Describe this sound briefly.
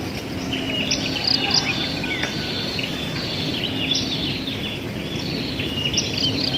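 Birds calling in the trees with an insect chorus.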